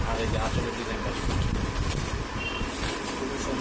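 Indistinct voices over a steady low rumble, with a few small knocks.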